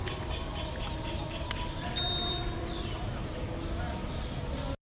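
Steady high-pitched insect chorus with a low rumble underneath, a single click about one and a half seconds in and a brief high chirp just after; the sound cuts off suddenly near the end.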